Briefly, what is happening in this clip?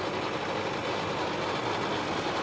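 Sonalika DI-750 III tractor's diesel engine running steadily under load as it drives a rotavator through dry soil, the engine hum mixed with the churning noise of the tiller.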